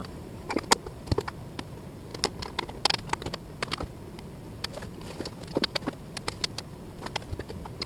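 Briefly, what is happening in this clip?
Thin laser-cut wooden jigsaw puzzle pieces being picked up, shuffled and set down on a table: many light, irregular clicks and taps over a faint hiss.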